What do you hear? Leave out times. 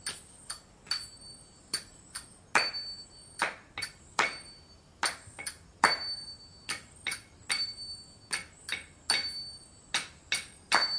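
Small hand cymbals struck in a rhythm to keep time for dance, each stroke ringing briefly.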